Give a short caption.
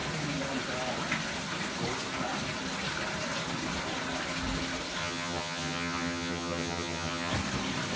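A stream of water pouring into a large fish tank and splashing steadily onto the water surface, as the tank is refilled with fresh water after half of it was drained.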